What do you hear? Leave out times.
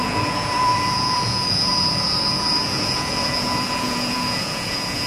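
F586HC high-speed edge banding machine running with panels feeding through.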